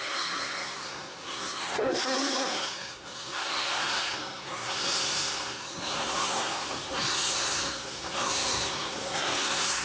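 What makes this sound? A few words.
steam locomotive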